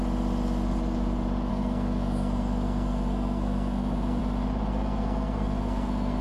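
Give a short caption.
Mini excavator's diesel engine running at a steady speed while digging out the driveway base.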